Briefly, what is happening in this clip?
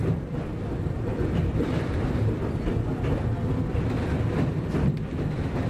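Chichibu Railway 7500 series electric train running, heard from the driver's cab: a steady rumble with the wheels clacking over rail joints and points.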